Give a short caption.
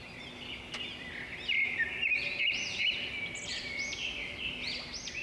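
Birdlike chirping.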